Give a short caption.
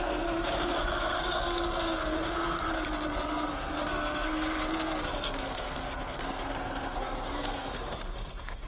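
Electric motor and geartrain of a 1/10-scale RC crawler whining, the pitch wavering up and down with the throttle.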